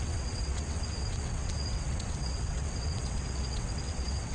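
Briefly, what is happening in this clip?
Evening insect chorus: crickets trilling steadily in a high, finely pulsing tone over a low background rumble, with a few faint scattered clicks.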